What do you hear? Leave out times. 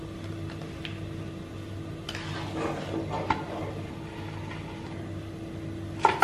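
Fish-head soup boiling in a large aluminium pot under a steady low hum, while a metal spatula stirs it and ticks against the pot a few times.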